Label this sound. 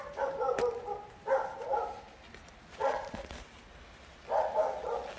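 dog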